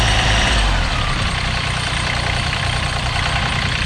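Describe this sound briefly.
Massey Ferguson GC2300 sub-compact tractor's diesel engine running steadily while its front loader raises the corner of a building.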